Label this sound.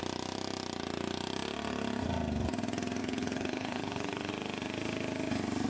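ATV engine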